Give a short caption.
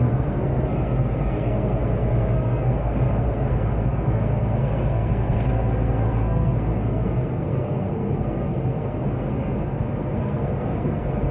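Road and engine noise inside a moving car's cabin: a steady low hum.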